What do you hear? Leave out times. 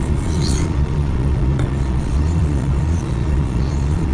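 Kitchen knife blade drawn lightly back and forth across a water stone in finishing strokes: soft, repeated scrapes at a fairly even pace, with a few sharp clicks. The light pressure is for a finer edge.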